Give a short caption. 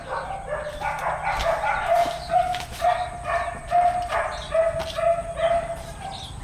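An animal calling in long runs of quick, pulsed cries, broken by short pauses.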